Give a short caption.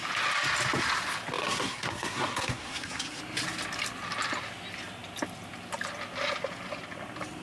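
Close-up eating sounds: chewing a mouthful of poutine, with scattered clicks, crinkles and rustles of food containers being handled.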